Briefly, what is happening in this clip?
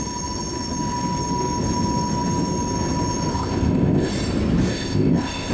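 A freight train of fuel and oil tank cars rolling past.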